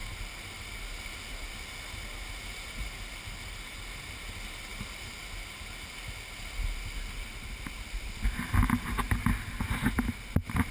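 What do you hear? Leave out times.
Muddy flash-flood water rushing past as a steady low rush.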